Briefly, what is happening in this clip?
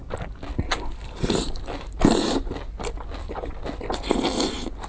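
A person eating into a close clip-on microphone: crunchy bites into a fried dumpling and wet chewing.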